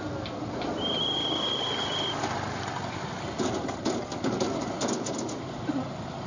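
Motorcycle and scooter engines idling and pulling away over a railway level crossing, a steady mixed traffic noise. A brief high steady tone sounds about half a second in, and a run of light clicks and rattles comes in the middle.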